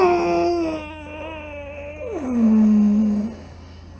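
A man's long, drawn-out vocal cry held on one pitch for about two seconds, then dropping to a lower note for about a second more.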